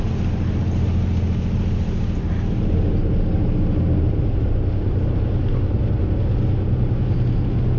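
Tow truck's engine droning steadily, heard inside the cab while driving, with road noise from the tyres on a wet road.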